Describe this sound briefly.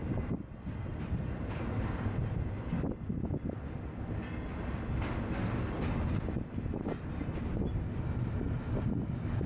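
Double-stack container well cars rolling past close by. Steel wheels rumble steadily on the rail, with a run of clicks as the trucks cross rail joints.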